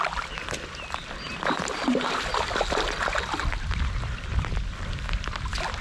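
Hooked trout splashing and thrashing at the water's surface as it is played on a fly rod, loudest about one and a half to two and a half seconds in, over scattered ticks of rain falling.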